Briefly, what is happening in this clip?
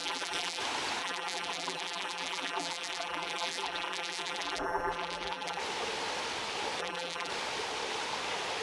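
Steady rushing of a forest stream, flowing water running evenly throughout.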